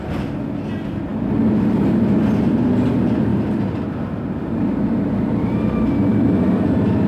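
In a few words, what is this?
bus engine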